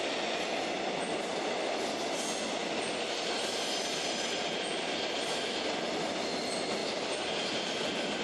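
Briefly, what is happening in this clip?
Airport Railroad electric commuter train moving on the tracks of an underground station: a steady loud rumble of wheels on rails.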